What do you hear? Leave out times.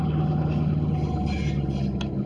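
Diesel locomotive engine running.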